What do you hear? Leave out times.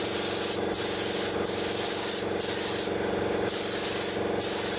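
Compressed-air paint spray gun hissing as it sprays paint onto the steel trailer. The trigger is let off many times, cutting the hiss for a moment each time. A steady hum runs underneath.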